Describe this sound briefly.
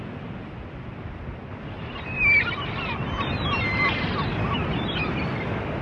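Seaside outdoor ambience.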